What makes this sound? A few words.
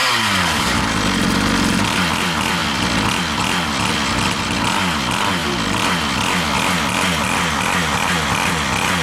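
dirt bike engine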